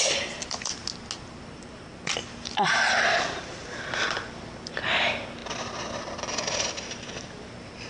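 A few clicks and short breathy noises, then from about halfway a faint, steady scratching of a black marker drawing outlines on paper.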